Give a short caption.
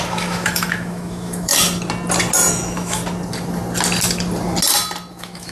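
Spoon and chopsticks clinking against stainless steel soup bowls while scooping clam soup: scattered sharp clinks.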